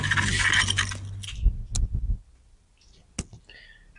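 Light clinking and scraping of a stone mortar and a metal tea infuser as crushed spices are tipped into the infuser, dying away after about two seconds. A single sharp click comes near the end.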